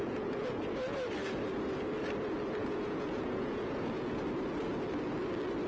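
Steady running noise inside a moving locomotive's cab: an even hiss over a low steady hum, with a brief wavering tone about a second in.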